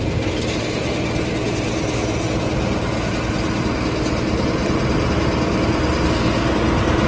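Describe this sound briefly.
Electric industrial drum wood chipper running: a steady mechanical drone with a constant hum, slowly growing louder.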